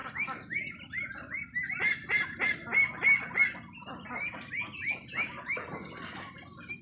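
A flock of farm poultry calling: many short calls that rise and fall in pitch, several a second and overlapping, loudest midway.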